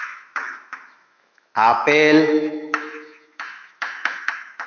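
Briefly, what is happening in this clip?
Chalk tapping and scratching on a blackboard as words are written.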